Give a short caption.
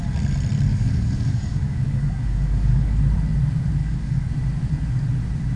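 Steady low rumble of a car's engine and tyres on the road, heard from on board while cruising at a moderate, even pace.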